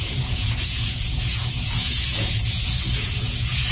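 Handheld whiteboard eraser wiping across a whiteboard: a steady, soft rubbing hiss.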